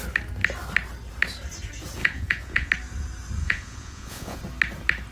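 Key clicks from an iPad's on-screen keyboard as a message is typed: about a dozen short, sharp ticks at an uneven typing pace, some coming in quick runs.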